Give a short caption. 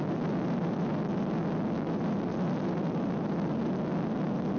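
Boeing 737-800's CFM56 turbofan engines heard from inside the cabin: a moderate steady hum.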